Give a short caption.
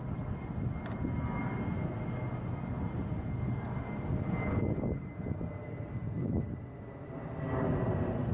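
Steady low rumble of a moving road vehicle and traffic, with a faint high whine that drifts slightly lower.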